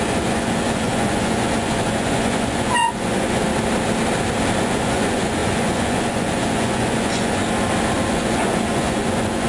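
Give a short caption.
Steady drone of a ship's engine and deck machinery, a broad even rumble with a constant low hum running through it.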